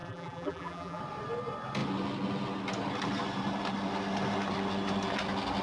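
Pantum M7102DW laser multifunction printer starting up and running a job: its drive motor and gear train set up a steady hum about two seconds in, with sharp clicks of the mechanism, the gears freshly oiled to cure a gear noise.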